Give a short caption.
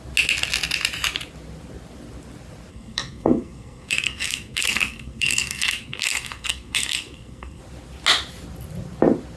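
Handling of makeup containers and a small metal spatula scraping eyeshadow and glitter: a series of short scrapes, taps and clicks with pauses between them.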